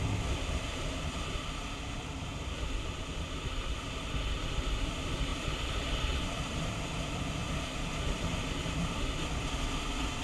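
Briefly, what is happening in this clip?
Steady wind rush buffeting a helmet-mounted camera's microphone while riding a motor scooter at speed, with the scooter's engine running evenly underneath.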